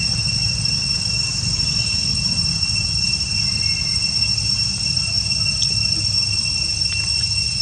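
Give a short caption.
Steady, unbroken high-pitched insect chorus droning in forest, over a low steady rumble.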